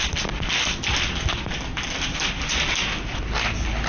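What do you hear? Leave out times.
Crinkling and rustling of a flower bouquet's plastic and paper wrapping as cats paw and bite at it.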